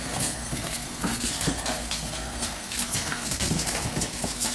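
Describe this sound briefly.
Four-week-old Belgian Sheepdog puppy's claws clicking faintly and irregularly on a hard tile floor as it walks.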